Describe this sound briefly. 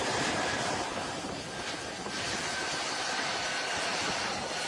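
F-35C fighter's Pratt & Whitney F135 jet engine running loud on a carrier flight deck.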